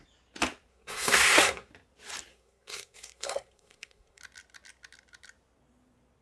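Cardboard toy packaging being handled and opened: short scraping rustles, the longest about a second in, as the box and its molded pulp insert tray are slid and lifted. Near the middle, a quick run of about ten light clicks.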